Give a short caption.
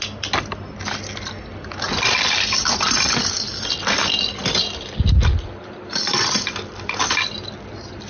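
Baby handling a white plastic basket and plastic toys: several bursts of plastic clattering and rattling, with scattered clicks and knocks between them.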